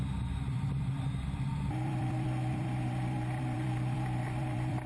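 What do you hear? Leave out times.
Ultralight trike's engine and pusher propeller droning steadily in flight, loud and unchanging in speed.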